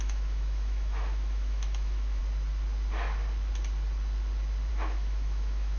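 Computer mouse clicking a few times, each click a quick double tick (button press and release), with soft breaths into a close microphone between the clicks. A steady low electrical hum lies under it all.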